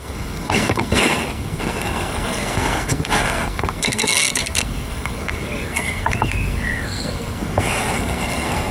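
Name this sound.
outdoor ambience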